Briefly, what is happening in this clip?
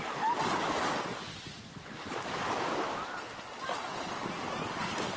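Small waves breaking and washing up a sandy beach.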